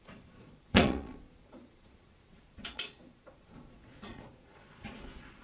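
Handling knocks and clicks as a white plastic fan pulley wheel is fitted onto its spindle over a new PTFE washer on the microwave's sheet-metal top. The loudest knock comes about a second in, a sharp click about three seconds in, with a few lighter taps between.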